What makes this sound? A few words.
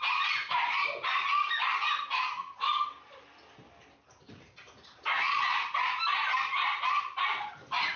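dog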